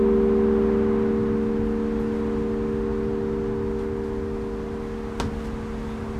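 Carillon bells humming on after the last chord of a piece, their low tones slowly dying away. A brief click about five seconds in.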